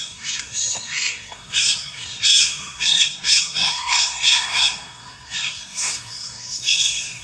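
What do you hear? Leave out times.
Birds calling.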